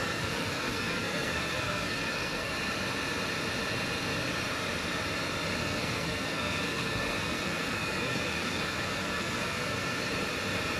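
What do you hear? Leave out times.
High-velocity dog grooming dryer blowing air at a steady level, with a whine in the rush of air, as it dries a small dog's coat.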